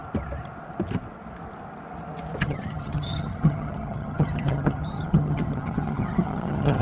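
Irregular hollow thumps and knocks from a person moving and shifting his footing on a small boat's deck, about a dozen of them, loudest a little past the middle.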